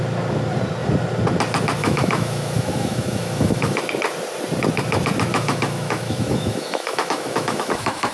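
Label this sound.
chisel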